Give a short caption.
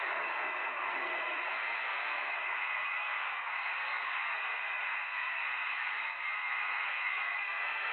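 Loud, steady hissing noise from a monster-film soundtrack, with a faint high whine running through it.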